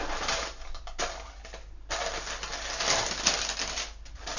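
Tissue paper rustling and crinkling as it is handled and unfolded inside a cardboard gift box, in a few spells with brief pauses.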